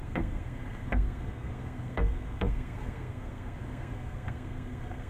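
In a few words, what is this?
spatula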